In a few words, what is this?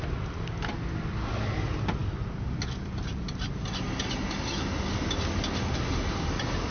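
wok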